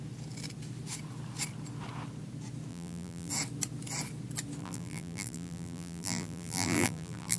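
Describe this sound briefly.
Scissors snipping hair close to a binaural microphone: short, irregular snips scattered throughout, some much louder than others, over a faint steady low hum.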